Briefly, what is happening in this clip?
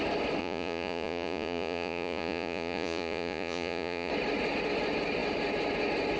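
A railway engine idling at a steady hum.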